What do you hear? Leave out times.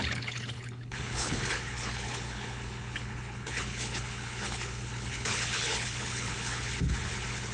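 A pan on the stove is stirred with a spatula, over a steady low hum and a few sharp knocks.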